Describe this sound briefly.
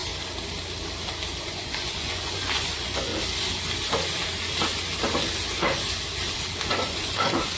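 Diced beef salami, onion and bell pepper sizzling in oil in a nonstick frying pan, with a wooden spatula stirring and tapping against the pan in irregular clicks.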